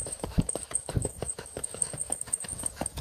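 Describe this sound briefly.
A hiker's footsteps crunching steadily along a mountain access road at a brisk walking pace.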